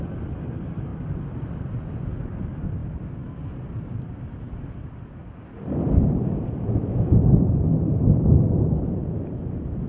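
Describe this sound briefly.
Thunder.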